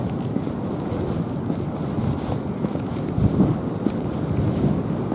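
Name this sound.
footsteps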